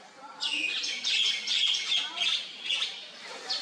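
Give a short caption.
High-pitched animal calls. Faint chirps come first.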